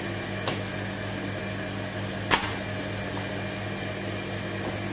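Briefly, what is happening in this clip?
Steady machine hum.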